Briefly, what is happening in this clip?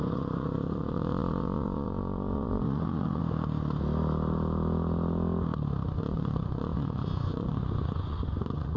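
Onboard sound of a Yamaha TT-R dirt bike's single-cylinder four-stroke engine running under changing throttle.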